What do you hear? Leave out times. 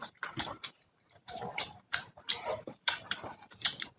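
Close-miked eating sounds: wet chewing and lip smacks, with fingers squeezing and mixing rice and fish curry on a metal plate, coming as a quick, irregular run of sharp smacks and clicks.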